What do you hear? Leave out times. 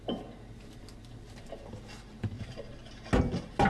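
Board panels of a camper van's dinette being lifted, shifted and set down as the seating is converted into a bed, giving a few sharp knocks and thuds.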